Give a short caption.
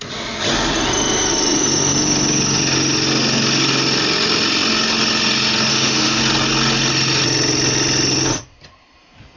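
Cordless drill boring into a hardened steel saw blade, run in three long pulls with short pauses between: a steady motor drone under a high whine from the bit cutting the hard steel. The drill is working hard against very hard steel.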